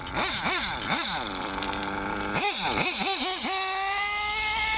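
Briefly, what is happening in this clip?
Hot Bodies 1/8-scale nitro RC buggy's small glow engine revving hard again and again, each run a whine that climbs in pitch as the buggy accelerates, with steadier running between the runs.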